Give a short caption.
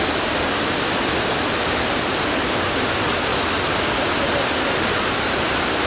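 Fast whitewater river rushing steadily.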